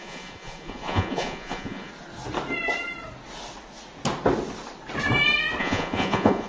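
A white cat meowing while being chased around a sofa in play: a short call about two and a half seconds in, a longer, louder call with a falling pitch about halfway, and a lower call near the end. Thumps and scuffles of hands and paws on the sofa's fabric come between the calls.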